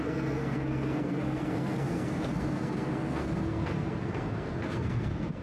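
A vehicle towing a twin-axle steel-mesh trailer as it moves off. A steady engine drone runs under scattered clanks and rattles from the trailer.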